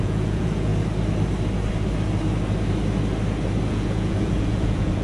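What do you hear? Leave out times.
Bosch inverter heat pump outdoor unit running in a defrost cycle: a steady inverter compressor hum made of several low tones, holding an even level.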